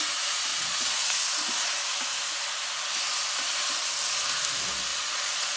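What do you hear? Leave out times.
Mutton pieces frying on chopped onions in a hot pot and being stirred with a wooden spoon.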